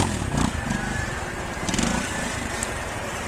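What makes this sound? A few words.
motorcycle engine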